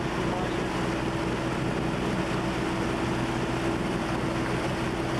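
A motorboat's engine running steadily at an even pitch, under a constant hiss of wind and water.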